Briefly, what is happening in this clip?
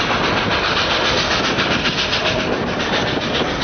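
Narrow-gauge steam locomotive and train running.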